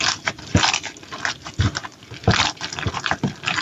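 A hand in a thin plastic glove kneading a wet minced-meat mixture in a bowl: faint, irregular squelches and sticky smacks, with the plastic of the glove crinkling.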